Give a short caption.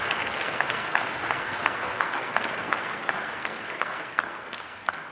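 Audience applauding.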